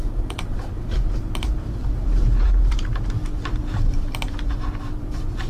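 Typing on a computer keyboard: irregular keystrokes, several a second, with a steady low hum beneath.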